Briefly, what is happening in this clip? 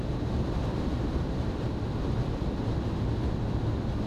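Steady road and wind noise heard inside a BMW 330d's cabin at Autobahn speed, under the low drone of its straight-six turbodiesel.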